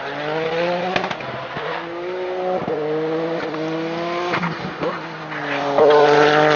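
Dacia Duster No Limit race car's engine accelerating hard along the track, its pitch climbing and dropping sharply at each of three quick upshifts. It grows louder near the end as the car comes closer.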